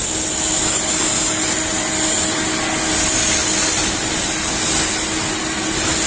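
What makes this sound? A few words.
hot air gun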